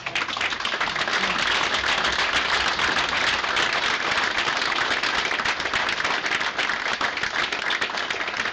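Audience applauding: many hands clapping together, starting at once and holding steady and loud.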